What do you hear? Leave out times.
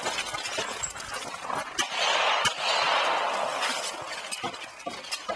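Strings of 9mm pistol shots from a CZ SP-01 Shadow fired in rapid succession, in several clusters separated by short pauses while the shooter moves between positions.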